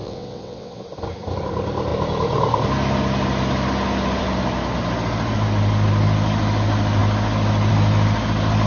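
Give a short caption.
Diesel engine of a Mitsubishi Ragasa truck running steadily under load, driving its PTO winch to reel in the cable and haul the truck forward.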